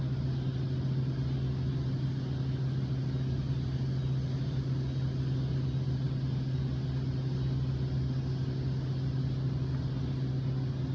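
A steady low machine hum with a constant pitch, unchanging throughout.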